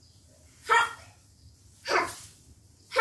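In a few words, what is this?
dog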